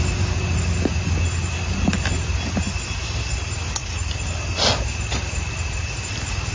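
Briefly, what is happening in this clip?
A few scattered clinks and taps of a utensil against pots and bowls as food is dished out, over a steady low rumble and a constant thin high tone.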